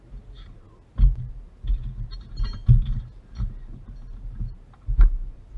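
Handling noises inside a car: a run of plastic trim and parts clicking and knocking, with dull thuds, as parts are worked by hand. The sharpest knocks come about a second in, near three seconds and just after five seconds.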